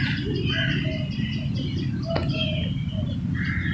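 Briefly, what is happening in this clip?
Several birds chirping and calling.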